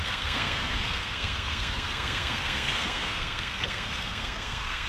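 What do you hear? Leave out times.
Steady rushing of wind on the microphone and small waves washing at the river bank.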